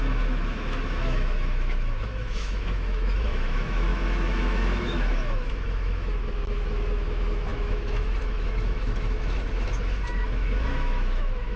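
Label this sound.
loader engine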